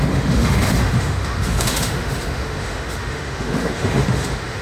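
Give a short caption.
Ride noise inside a moving Amtrak Downeaster passenger coach: a steady low rumble of wheels on rail.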